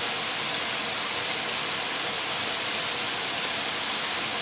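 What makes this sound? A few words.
hiss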